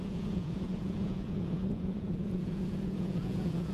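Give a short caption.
Steady rumble of wind on the microphone over ocean surf on a beach.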